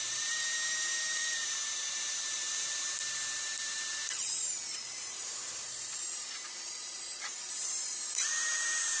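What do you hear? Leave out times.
3Doodler 3D printing pen's filament drive motor whining in three long runs, each switching on and off abruptly, with a fainter whir in the gaps.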